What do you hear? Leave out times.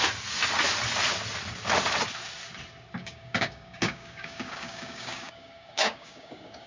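Sunrise Seto sleeper train, a 285-series electric train, in motion and heard from on board.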